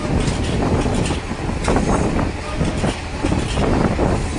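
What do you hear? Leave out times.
Diesel farm machinery running steadily while a turntable bale wrapper spins a round haylage bale and wraps it in stretch film.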